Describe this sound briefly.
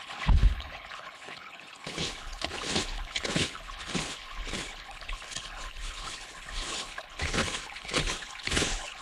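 A heavy stone set down on stone with two dull thumps.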